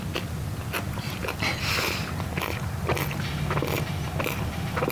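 A month-old Tennessee Walking Horse colt sucking his tongue as he drinks milk replacer from a bucket: faint, irregular wet clicks and smacks about two a second, with a longer slurp around one and a half seconds in.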